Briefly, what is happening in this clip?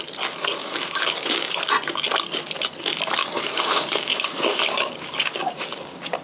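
Close-miked chewing and crunching of crispy fried fish and chips, with many irregular crunches and bites.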